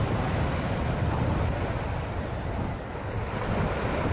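Small waves breaking and washing up a sandy beach, with wind buffeting the microphone in gusts.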